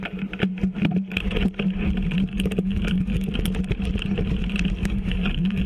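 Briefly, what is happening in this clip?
Mountain bike riding noise picked up by a camera mounted on the bike: a steady rumble from the tyres and wind, with many small knocks and rattles as the bike rolls over the rocky, leaf-covered trail.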